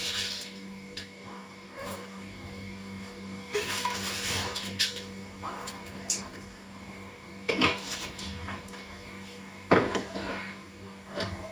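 Metal spoon stirring and scraping in a steel cooking pot, with two sharp clanks of the spoon against the pot, about 7.5 and 9.5 seconds in.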